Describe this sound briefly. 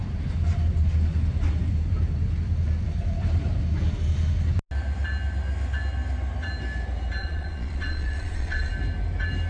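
Freight train of covered hopper cars rolling past with a heavy steady rumble.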